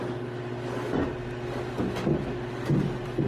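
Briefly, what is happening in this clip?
Scattered clicks and knocks from a tape measure and a board being handled at the saw, over a steady low hum.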